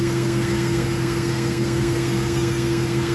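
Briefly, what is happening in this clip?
Steady cabin drone inside a Boeing 787-10 taxiing with its engines at idle: a constant low hum and a steady higher tone over an even rushing background, unchanging throughout.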